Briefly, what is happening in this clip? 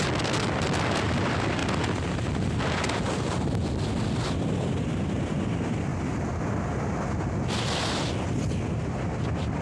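Steady, loud wind noise buffeting the microphone of a moving motorcycle, drowning out the engine and road.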